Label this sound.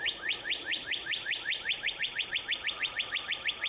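cardinal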